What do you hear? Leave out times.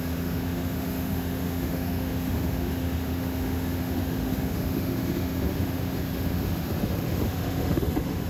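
Tow boat's engine running steadily at constant speed, with the rush of water from the wake behind it.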